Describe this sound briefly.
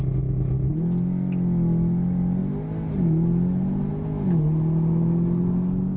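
Audi S3 8V's turbocharged 2.0-litre four-cylinder, with its exhaust resonators deleted, accelerating hard: the engine pitch climbs and drops back at each upshift, several times over.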